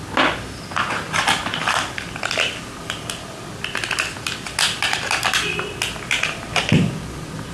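Plastic packaging crinkling and clicking as the accessories from a smartphone box are unwrapped by hand, an irregular run of sharp crackles and small taps over several seconds.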